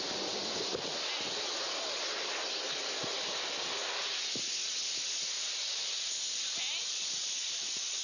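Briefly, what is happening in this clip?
Halon fire-suppression system discharging.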